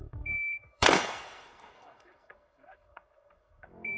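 A shot timer beeps once, and about a quarter second after the beep ends a single pistol shot cracks and rings out across the range. Near the end the timer beeps again to start the next run.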